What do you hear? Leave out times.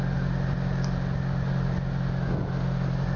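1983 Honda V65 Magna's 1100 cc V4 engine running at a steady cruising speed, a constant low hum with no revving.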